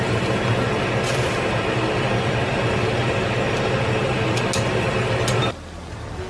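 Water boiling hard in an enamel saucepan on a gas burner, blanching rice cakes: a steady rumbling bubble with a few light clicks. It cuts off suddenly near the end.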